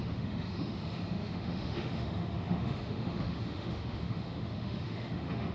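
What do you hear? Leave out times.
Steady low rumbling background noise with a faint hum, unchanging and without distinct events.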